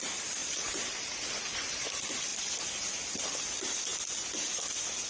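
Footsteps of people walking on a trail: irregular soft thuds, one or two a second, over a steady high hiss.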